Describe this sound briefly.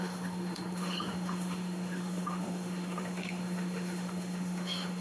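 Newborn Ragdoll kittens suckling at their mother: small wet clicks and smacks scattered irregularly over a steady low hum.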